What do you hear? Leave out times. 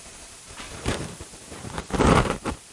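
Pastel stick rubbed and scratched across pastel paper in several short clusters of strokes, over a steady faint hiss.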